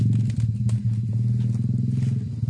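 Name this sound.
engine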